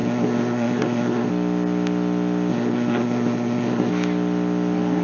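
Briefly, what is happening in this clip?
A steady electrical hum made of several stacked pitches, the loudest thing throughout.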